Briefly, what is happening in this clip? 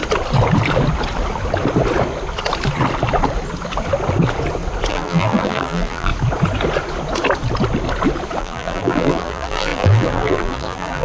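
A paddle dipping and pulling through shallow creek water from a small paddled boat, giving repeated irregular splashes and drips over a steady watery background.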